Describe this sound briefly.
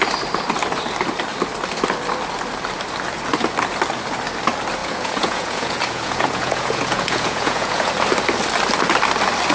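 Rain falling on mud.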